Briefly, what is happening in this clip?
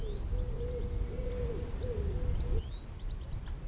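A pigeon cooing.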